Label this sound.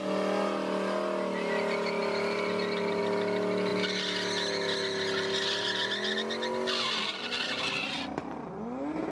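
car engine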